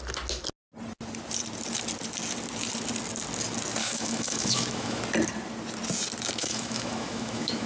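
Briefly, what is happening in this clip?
Hands pressing and kneading iceberg slime.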